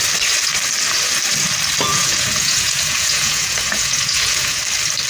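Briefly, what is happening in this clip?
Chopped onion sizzling in hot oil in an aluminium kadai.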